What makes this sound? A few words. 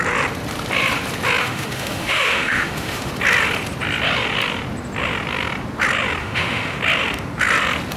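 duck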